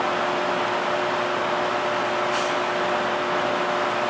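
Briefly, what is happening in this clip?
Automatic spray-finishing machine running.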